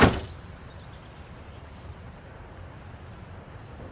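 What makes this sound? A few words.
car door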